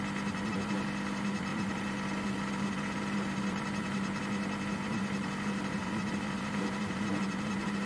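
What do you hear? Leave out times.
Ferrari 499P Hypercar's twin-turbo V6 heard onboard, running at a steady, unchanging pitch with no revving up or down.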